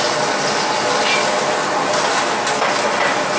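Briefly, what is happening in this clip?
Beef ho fun (rice noodles, beef, onion and bean sprouts) stir-fried in a wok over a high gas flame at maximum heat: a steady loud sizzling hiss, with a metal ladle scraping and clanking against the wok in quick irregular strokes.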